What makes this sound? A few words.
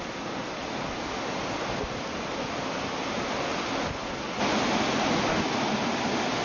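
waterfall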